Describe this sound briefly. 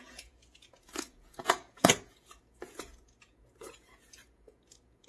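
An Amazon delivery package being opened by hand.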